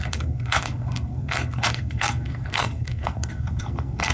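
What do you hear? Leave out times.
2x2 Rubik's cube being turned by hand.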